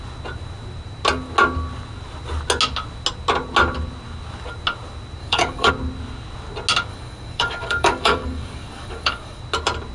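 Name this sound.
metal clinks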